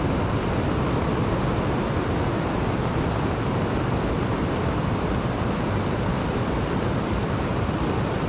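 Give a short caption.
Heavy rain pouring down: a steady, even hiss with no breaks.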